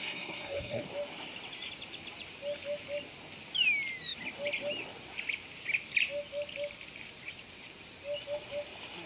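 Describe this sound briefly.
Steady high drone of insects with birds calling over it.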